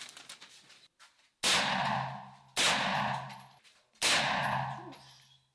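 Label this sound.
rifle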